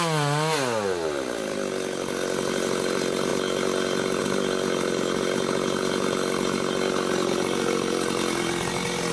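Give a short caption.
Chainsaw running at high revs as it cuts into a teak trunk, its note dipping briefly under load a few times.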